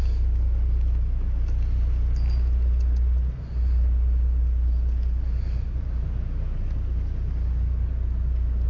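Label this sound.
boat engine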